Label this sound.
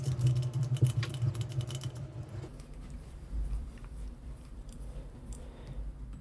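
flange clamp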